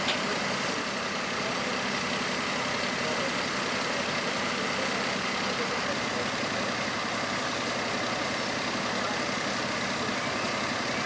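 Fire engine running at idle, a steady, unbroken engine hum.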